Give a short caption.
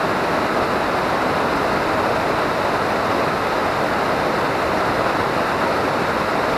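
Waterfall pouring down a high cliff into its plunge pool: a steady, unchanging rush of falling water.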